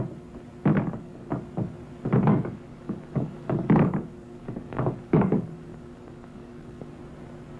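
Karate practitioners training: about a dozen short, sharp knocks and thuds in quick, uneven succession. They stop about six seconds in, leaving a steady low hum.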